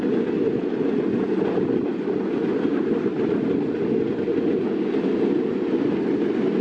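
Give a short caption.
Container wagons of a freight train rolling past, with a steady rumble and the wheels clicking over the rail joints.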